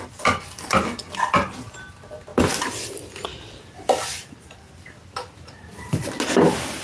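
Handling noise from a solar grid-tie inverter's plastic casing and aluminium heat-sink fins being lifted and turned over by hand: irregular knocks and clatters, the sharpest near the end.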